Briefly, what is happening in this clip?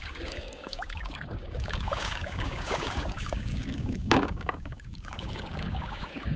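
Shallow seawater splashing and sloshing in several bursts as hands rake through the water and sand for cockles, with a few sharp clicks. Wind rumbles on the microphone underneath.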